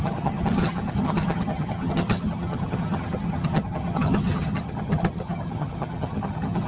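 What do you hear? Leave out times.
Narrow-gauge train coaches running on the move.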